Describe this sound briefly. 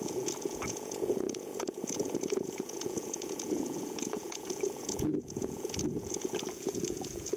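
Underwater sound picked up by a submerged camera: a dense, muffled rumbling and churning of water and bubbles with many small clicks, over a faint steady high whine.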